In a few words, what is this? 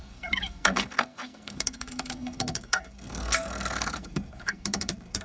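hammer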